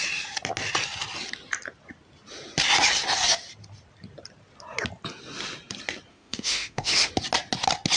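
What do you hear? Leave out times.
A person eating yogurt fast from a cup.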